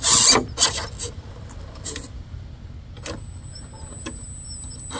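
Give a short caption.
RC rock crawler's tyres scraping and rasping against the rock in short bursts as it climbs.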